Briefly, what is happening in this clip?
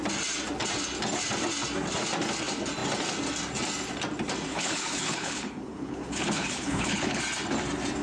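Hydraulic excavator digging into rocky soil: its diesel engine runs steadily under many irregular scraping and cracking knocks as the bucket tears through rock and dirt.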